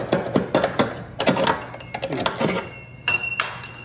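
Ratchet wrench worked on a rusted, torch-heated leaf-spring shackle bolt: a string of irregular metal clicks and knocks, then one sharp ringing metal clink about three seconds in.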